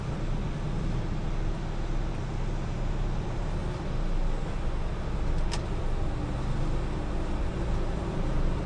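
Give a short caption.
Heavy truck's diesel engine running steadily while driving.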